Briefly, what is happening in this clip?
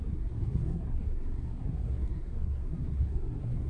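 Steady low rumble of a car driving along an open road: engine and tyre noise at cruising speed.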